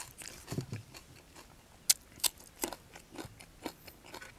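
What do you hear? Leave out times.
Close-miked chewing and crunching of food, fresh kradon leaves with fish laab and fish, with many irregular sharp mouth clicks and smacks.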